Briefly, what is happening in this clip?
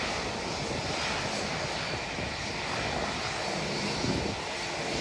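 DHC Dash 8-300 twin turboprop engines running steadily as the aircraft taxis, a continuous propeller and engine drone.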